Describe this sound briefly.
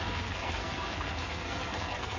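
Steady low mechanical hum under a constant wash of water-like noise, with no distinct events.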